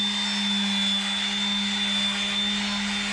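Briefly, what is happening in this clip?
Electric quarter-sheet palm sander running steadily as it sands the finish off a wooden cabinet top, a loud even hum with a hiss.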